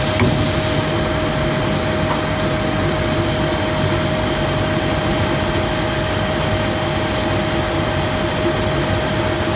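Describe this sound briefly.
Cam milling machine running, a steady mechanical noise with a held whine.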